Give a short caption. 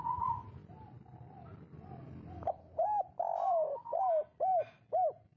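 Spotted dove (tekukur) cooing.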